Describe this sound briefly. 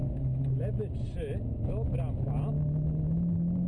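Renault Clio rally car's engine heard from inside the cabin, driven hard through the gears: the pitch climbs and drops back sharply at each shift.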